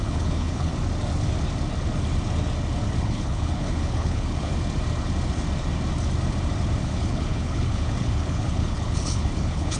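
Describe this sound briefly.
Steady low rumble of a fire engine's diesel engine idling.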